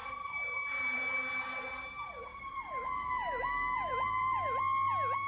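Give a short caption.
Fire ladder truck responding with its siren: a slow wail rising and falling.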